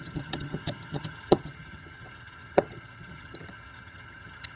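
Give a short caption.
A small precision screwdriver working a tiny screw in a Sony Xperia Z1's frame.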